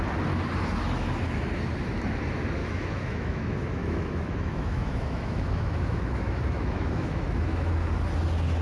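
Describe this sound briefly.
Road traffic on a town street: cars passing now and then, their noise swelling and fading over a steady low rumble.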